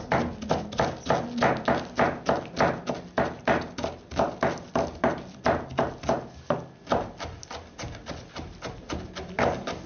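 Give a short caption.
Kitchen knife shredding and chopping cabbage on a plastic cutting board.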